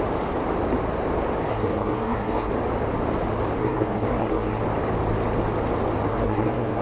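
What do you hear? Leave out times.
A shallow river rushing over stones and riffles: a steady, even rush of flowing water.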